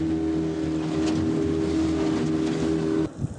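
Boat's outboard motor running steadily at cruising speed while the boat is underway, a constant multi-tone hum. It cuts off abruptly about three seconds in, leaving quieter wind and water noise.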